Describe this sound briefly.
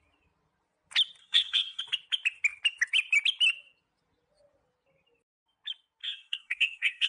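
Orange-spotted bulbul (cucak wilis) singing.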